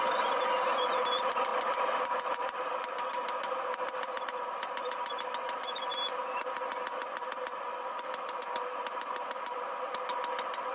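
A hand hammer striking red-hot rebar on an anvil: a fast run of blows, about three or four a second, starting about one and a half seconds in and stopping just before the end. Under them the steady drone of a gas forge burner.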